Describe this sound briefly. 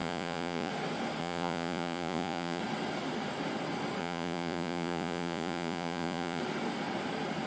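Two gas torches burning with a steady hiss.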